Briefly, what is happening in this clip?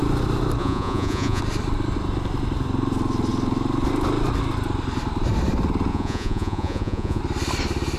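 Kawasaki KLR250 dual-sport motorcycle's single-cylinder four-stroke engine running at low trail speed, its revs rising and falling again and again with the throttle. Occasional knocks and clatter come from the bike crossing rocks and roots.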